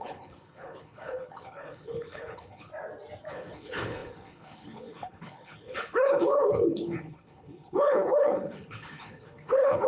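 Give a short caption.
Dogs in shelter kennels barking and yipping on and off.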